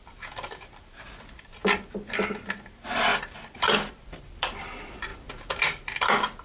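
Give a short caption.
Metal tools clinking and knocking against metal, in irregular clusters of sharp taps, some in quick runs of several strikes.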